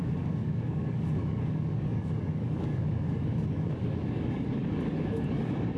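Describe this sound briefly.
E2-series Shinkansen train running, heard from inside the passenger cabin as a steady, even rumble.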